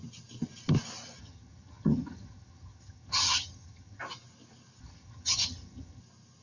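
A person moving about at a desk near the microphone: a sharp knock about a second in, a duller thud a second later, then two short hisses, over a faint low steady hum.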